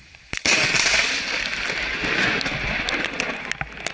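Lightning striking very close: a sharp crack about half a second in, then loud crackling thunder that rolls on for about three seconds, slowly fading.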